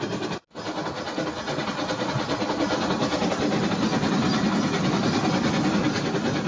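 Battery-powered toy trains running on plastic track: a steady whirring clatter of small motors and wheels, broken by a brief dropout about a second in.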